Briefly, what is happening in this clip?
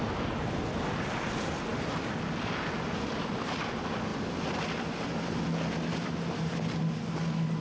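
Motorboat engines running steadily over rushing water and waves, with wind buffeting the microphone.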